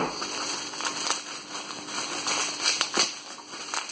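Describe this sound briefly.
Bubble wrap and tape being pulled off a small package by hand: irregular crinkling and crackling rustles.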